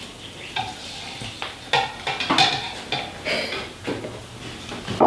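Water poured from a glass measuring cup into a stainless steel stand-mixer bowl: splashing and light clinks of glass against metal, then a louder knock near the end.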